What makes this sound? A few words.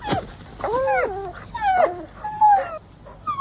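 dog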